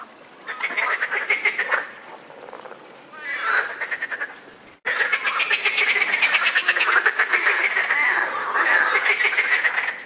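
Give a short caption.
Chorus of European frogs croaking in the mating season: long spells of fast pulsing croaks from many frogs, broken by short lulls.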